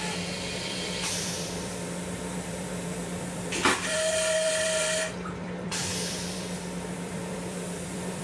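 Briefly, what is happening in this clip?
M7 railcar toilet being flushed over a steady hum.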